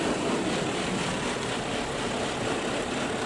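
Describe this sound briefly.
Touchless car wash's high-pressure water jets spraying against the car, heard from inside the cabin.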